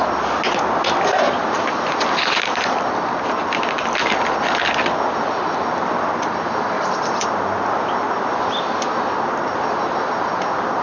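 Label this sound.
plastic packaging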